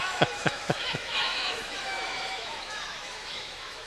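Basketball being dribbled on a gym floor, about four bounces a second, stopping about a second in.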